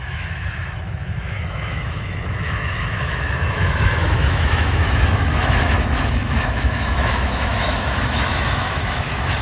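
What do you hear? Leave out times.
SAS Bombardier CRJ900 regional jet landing. Its turbofans are faint on approach.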